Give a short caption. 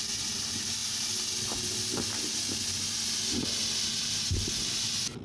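Chopped potato, yardlong beans and carrot sizzling in oil in a metal kadai, with a few light knocks against the pan.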